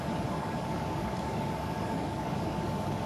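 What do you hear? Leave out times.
Steady hum and low rumble from an E6 series Shinkansen standing idle at a station platform, with one constant mid-pitched tone from its onboard equipment.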